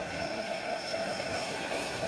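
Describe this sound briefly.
A train passing on the tracks beside the path.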